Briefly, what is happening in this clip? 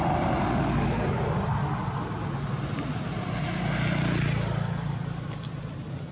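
Motor vehicles passing by, each swelling and fading.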